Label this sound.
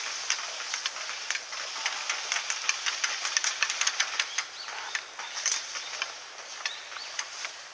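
rustling brush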